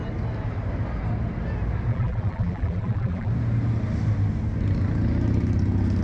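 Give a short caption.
Busy city street: a steady rumble of traffic with people chatting nearby.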